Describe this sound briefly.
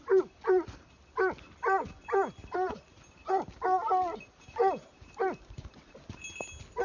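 A dog yelping.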